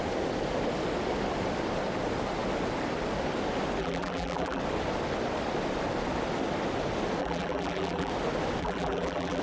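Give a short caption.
Fast-flowing stream rapids rushing steadily, an even, unbroken water noise.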